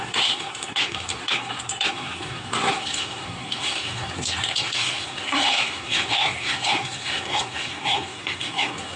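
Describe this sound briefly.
A slotted metal spoon clinking and scraping against a metal karai while a teler pitha fries in sizzling oil.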